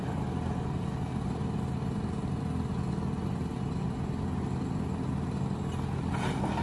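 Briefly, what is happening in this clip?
Heavy diesel engine running steadily under load: a Volvo crawler excavator working rock.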